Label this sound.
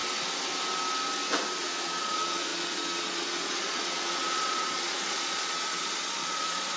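robot vacuum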